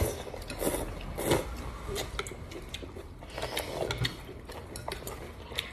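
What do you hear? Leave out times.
Someone eating noodle soup: a metal spoon and chopsticks clink and scrape in a ceramic bowl in short scattered clicks, with chewing between.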